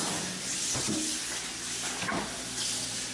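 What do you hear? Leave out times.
Kitchen handling sounds: several knocks and clinks of glass jars and a metal spoon as a jar of ajvar is fetched from the refrigerator, opened and scooped.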